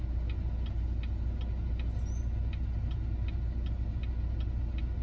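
Hazard warning flasher of a 2021 Cadillac XT5 ticking evenly, about two and a half ticks a second, over the low steady hum of its idling 3.6 L V6.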